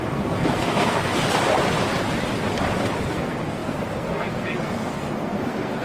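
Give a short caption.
Wind buffeting the microphone over choppy open water.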